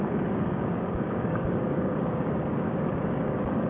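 Paratrike's paramotor engine and propeller running steadily in cruising flight, a dull, muffled drone with no change in pitch.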